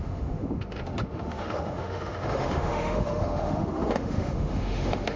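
Hard skate wheels rolling over stone paving slabs, steady and noisy, with a few sharp clicks, getting louder about halfway through; wind on the microphone.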